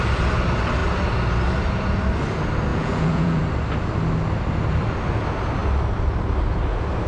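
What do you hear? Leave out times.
Diesel engines of a wheel loader and salt-spreader plow trucks running steadily as the loader tips a partial bucket of road salt into a truck's spreader body.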